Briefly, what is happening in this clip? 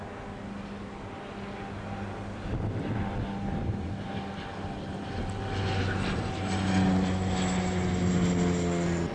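High-wing twin-turboprop airliner climbing out overhead: a steady propeller drone with a turbine whine, the pitch sliding gently down as it passes.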